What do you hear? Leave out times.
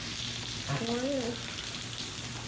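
Pork, shrimp and other meat sizzling on a round Korean BBQ grill plate ringing a hot pot: a steady fizzing hiss dotted with small crackles and pops.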